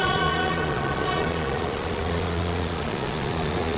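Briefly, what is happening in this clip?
Railroad maintenance-of-way equipment approaching and passing on the track, over a steady low hum.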